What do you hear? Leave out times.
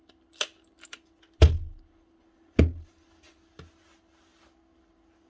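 Cordless drill parts being handled on a workbench.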